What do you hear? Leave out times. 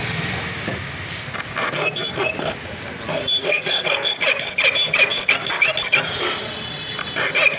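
A thin round file is stroked quickly back and forth over the steel teeth of a hole saw, sharpening them.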